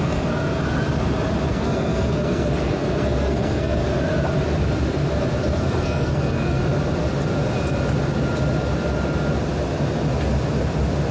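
Dubai Tram (Alstom Citadis) car running along its track, heard from inside the cabin: a steady low rumble with faint high whining tones above it.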